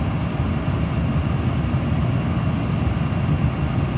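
Steady, even rumble and hiss of an airliner flight deck's background noise, with no alert tones or callouts.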